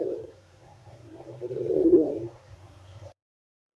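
A bird cooing: two low calls about two seconds apart, then the sound cuts off suddenly.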